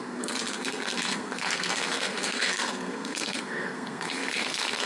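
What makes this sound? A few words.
plastic bag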